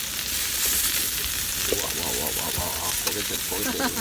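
Meat sizzling in a pan on a camp stove, a steady frying hiss, with an occasional click of tongs in the pan.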